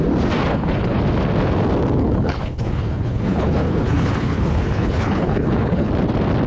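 Loud, steady rush of wind blasting over a skydiver's camera microphone as he falls through the air, with brief stronger gusts about one second and two and a half seconds in.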